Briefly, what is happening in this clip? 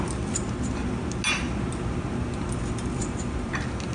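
Kitchen scissors snipping through cooked steak, with clicks of the metal blades and tongs.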